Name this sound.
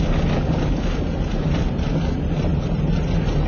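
wind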